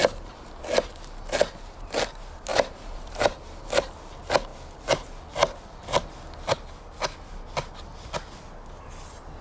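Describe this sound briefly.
Sturgeon steaks sizzling on skewers over a charcoal grill, with the coals crackling now and then.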